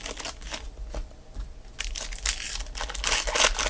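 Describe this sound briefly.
Sealed baseball card pack wrappers being torn open and crinkled by hand, in irregular bursts of tearing and crinkling.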